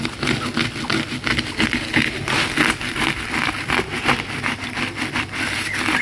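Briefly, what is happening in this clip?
Three-week-old Toy Fox Terrier puppies whimpering and squeaking.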